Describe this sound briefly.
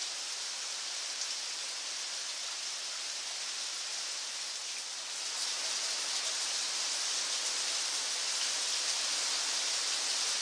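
Heavy hurricane rain pouring steadily in a dense hiss.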